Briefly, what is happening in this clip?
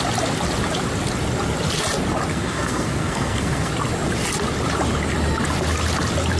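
Shallow water splashing and trickling, as if being waded through or scooped.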